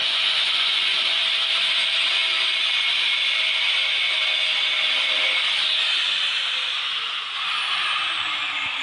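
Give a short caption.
Handheld angle grinder cutting a quartz countertop slab.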